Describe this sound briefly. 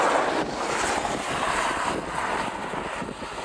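Gusty wind buffeting the camcorder microphone.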